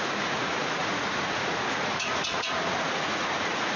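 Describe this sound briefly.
Heavy rain falling steadily as an even hiss, with water streaming off the roof edge.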